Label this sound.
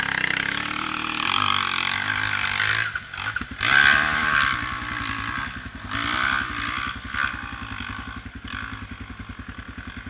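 dirt bike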